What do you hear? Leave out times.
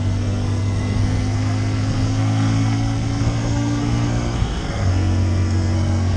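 Honda CRF150L's single-cylinder four-stroke engine running under way, its note creeping slowly upward.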